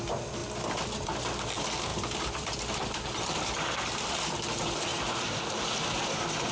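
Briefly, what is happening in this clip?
A 40,000-pound excavator runs under load while its bucket pulls a wood-framed bathroom structure apart.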